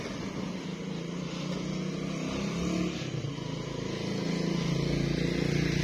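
Motorcycle tricycle engine running steadily as it travels, growing a little louder toward the end.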